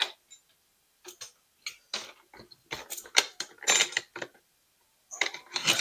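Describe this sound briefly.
Handling noise of a folding portable solar panel and its cables: irregular clicks, knocks and small rattles, coming in a few short clusters.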